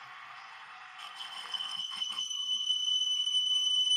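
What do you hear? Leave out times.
Lathe cutting tool squealing against a spinning steel tube: a steady high-pitched whine with overtones.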